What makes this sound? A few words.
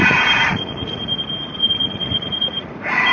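warning buzzer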